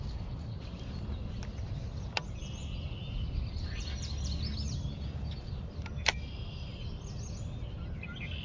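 Small songbirds singing repeated warbling phrases and trills over a steady low rumble of outdoor noise, with two sharp clicks, about two and five and a half seconds in.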